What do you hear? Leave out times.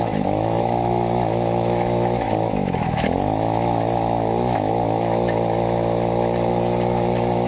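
Kandi 150cc dune buggy's single-cylinder four-stroke engine running under load, its pitch repeatedly dropping and climbing again as the throttle is lifted and reapplied, about half a dozen times.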